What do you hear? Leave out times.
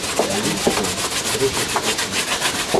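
Food being grated by hand on a metal grater.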